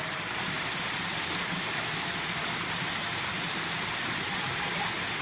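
Steady, even rushing hiss of water.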